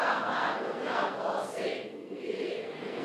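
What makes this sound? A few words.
group recitation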